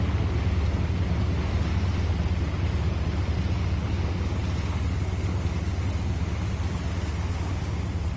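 Small motor ship under way: its engine hums steadily beneath the rush of water from the wake and wind on the microphone. The sound drops away abruptly at the very end.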